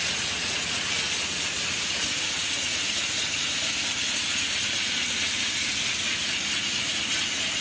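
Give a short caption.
Plastic bottle-cap slitting and folding machine running steadily: a continuous high hiss and whir from the rotary turret as it slits and folds the caps' tamper rings.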